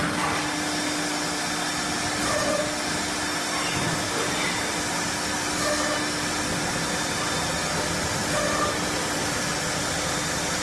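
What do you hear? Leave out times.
Spindle motor of a four-spindle 1325 wood CNC router spinning up.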